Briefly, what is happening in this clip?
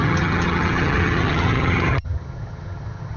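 Off-road SUV engines working up a snowy track: one engine grows steadily louder as the vehicle approaches, with revs rising and falling.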